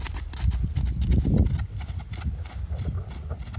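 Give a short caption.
Horse cantering on sand footing: muffled hoofbeats thudding in a repeating rhythm.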